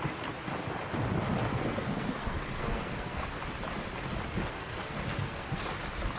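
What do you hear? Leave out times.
Steady heavy rain with low rolls of thunder that swell and fade several times.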